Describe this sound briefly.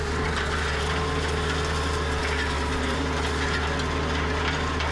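Kioti RX7320 tractor's diesel engine running steadily under load as it pulls a disc chisel plow through the soil, heard from inside the cab.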